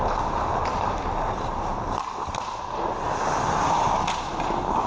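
Ice hockey play: skate blades scraping and carving on the ice, with a few sharp clacks of sticks and puck, about two, two and a half and four seconds in.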